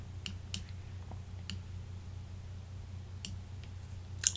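A handful of faint, irregularly spaced computer mouse clicks, the last one the loudest, over a low steady hum.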